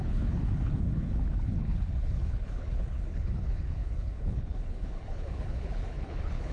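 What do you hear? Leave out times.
Sea waves washing and breaking against shoreline rocks.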